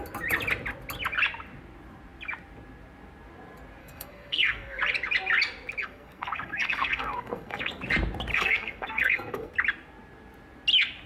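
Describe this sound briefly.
Budgerigars chattering and squawking in quick, jumbled bursts.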